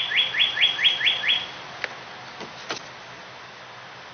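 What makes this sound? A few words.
bird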